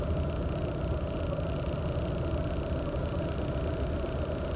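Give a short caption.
Vehicle engine idling steadily, a low even hum that holds the same level throughout.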